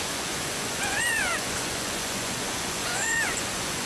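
Cat giving two short meows about two seconds apart, each rising then falling in pitch.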